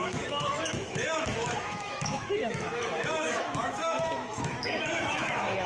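Basketballs bouncing on a hardwood gym floor, with one sharp bounce standing out about four seconds in, among voices talking and calling out.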